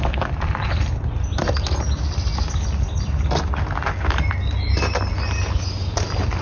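Footsteps crunching on gravel in irregular steps, with small birds chirping now and then, over a steady low rumble.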